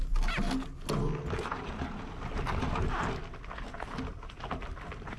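Bicycle rolling over a rough dirt trail: irregular rattling and clicking, with a sharp knock about half a second in.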